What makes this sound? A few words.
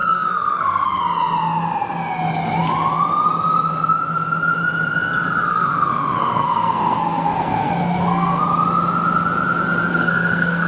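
siren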